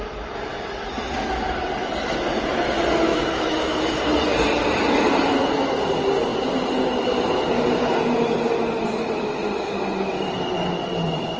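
A New York City subway train of R160 cars pulls into the station and slows: a rumble with a motor whine that falls in pitch as it brakes. High, steady squeals from the wheels and brakes come in near the end as it comes to a stop.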